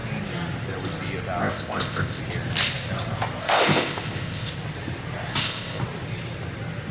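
Training flail and sword striking shields and each other in sparring: about four sharp cracks, the loudest about three and a half seconds in as the fighters close.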